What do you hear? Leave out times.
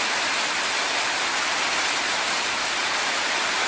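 Steady heavy rain: a dense, even hiss with no single drops standing out.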